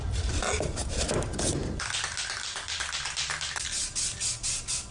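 A few knocks, then a quick, regular run of short tapping or rattling clicks, about three or four a second.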